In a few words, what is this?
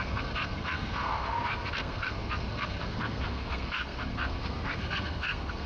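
dog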